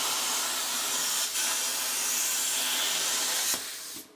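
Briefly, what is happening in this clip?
CNC plasma table cutting 16-gauge steel plate.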